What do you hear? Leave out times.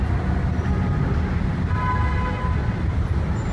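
Low, steady rumble of an R62A subway train approaching through the tunnel before it reaches the station.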